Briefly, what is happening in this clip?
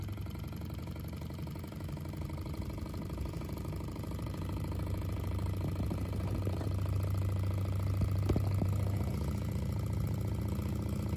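Small alcohol-lamp-heated model Stirling engine started with a flick of its flywheel.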